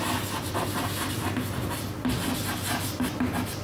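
Chalk scratching on a chalkboard as a word is written out by hand, with a few light taps of the chalk and a sharper tap just before the end.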